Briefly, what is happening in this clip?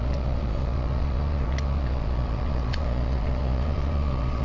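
Bryant outdoor unit running with a steady machine hum, its compressor and fan restarted on a fresh run capacitor.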